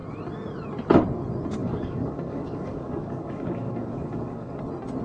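Twin outboard motors running at low speed under tow, with a steady mix of motor and water noise. A single sharp knock about a second in.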